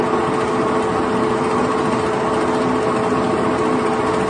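8mm film projector running: a steady motor hum with an even, fast mechanical chatter from the film transport.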